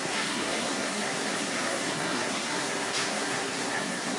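Steady rush of water bubbling and churning in an aerated live-seafood tank, with a couple of faint clicks.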